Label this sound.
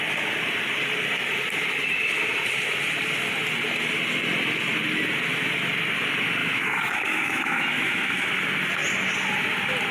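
cough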